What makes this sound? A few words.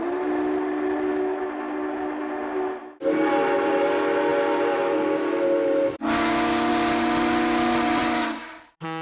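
train whistle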